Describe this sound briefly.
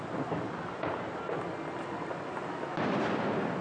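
Distant aerial fireworks: shells bursting with echoing booms.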